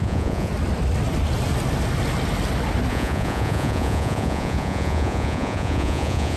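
Steady wind buffeting the microphone over a low rumble and hiss of street traffic on wet pavement.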